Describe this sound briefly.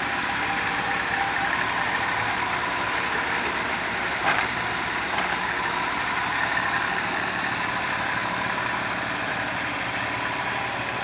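An old mini crawler excavator's diesel engine runs steadily, with its engine cover off, while the hydraulics work the boom and bucket digging soil.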